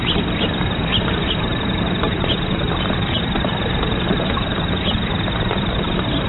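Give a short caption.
Short, high bird chips repeating irregularly over a steady background hiss.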